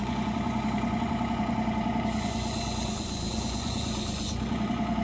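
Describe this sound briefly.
Compact excavator's diesel engine running, its note rising and falling as the hydraulics come under load lifting a heavy section of concrete block wall, with bursts of hiss in between.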